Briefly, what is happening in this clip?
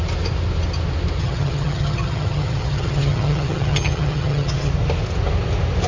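Light metallic clinks and clicks from the steel brake pad spring clips and hardware being handled in a bus's disc brake caliper, a few at a time.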